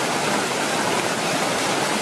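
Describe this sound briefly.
Rushing water of a rocky stream and its rapids: a steady, even rush, broken by several abrupt edit cuts.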